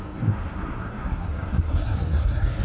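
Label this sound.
siren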